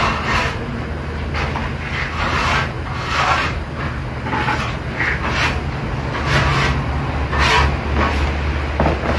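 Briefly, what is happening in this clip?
Short, irregular scraping and rubbing from hand work with pliers and wires at a wall outlet.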